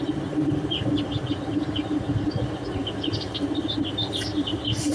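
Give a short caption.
Small birds chirping in quick, dense bursts over a steady low hum.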